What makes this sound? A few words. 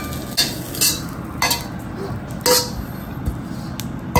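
wok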